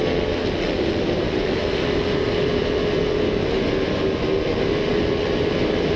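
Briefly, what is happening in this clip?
Tuned Suzuki Raider 150 motorcycle's single-cylinder engine running steadily at speed under a riding load.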